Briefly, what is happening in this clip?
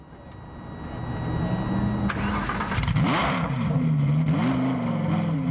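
Lamborghini Huracán Super Trofeo's V10 idling steadily.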